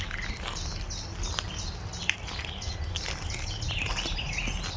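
Songbirds chirping and singing together, many short high calls overlapping, over a low steady rumble.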